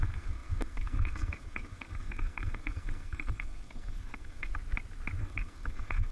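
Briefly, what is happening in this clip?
Mountain bike ridden over a bumpy grass singletrack: a steady low rumble and uneven thumps from the trail, with rapid rattling clicks from the bike.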